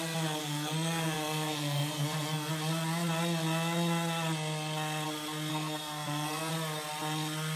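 Two-stroke chainsaw running at high revs with its bar buried in a large log, cutting steadily; the engine pitch wavers slightly as the load on the chain changes.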